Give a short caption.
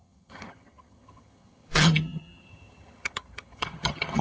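A rifle being handled, picked up through a camera mounted on its scope.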